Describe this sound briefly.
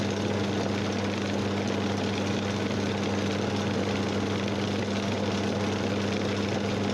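Homemade electric wood lathe running steadily with a constant hum, while a hand chisel cuts a turning wooden spindle.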